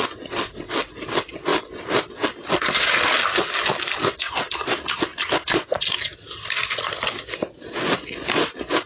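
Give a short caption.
Close-miked crunching and chewing of blender-crushed powdery ice, with a metal spoon scraping through the ice in a plastic tub. Dense, rapid crackling crunches throughout.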